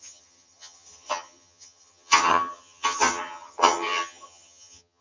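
Flat metal spatula scraping and scooping fried onion slices across a nonstick frying pan, in several separate scrapes about a second apart, the loudest two in the middle. The sound cuts off suddenly near the end.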